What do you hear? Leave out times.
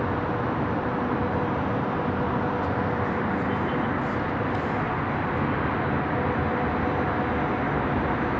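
Steady rushing of sandstorm wind past a high-rise balcony.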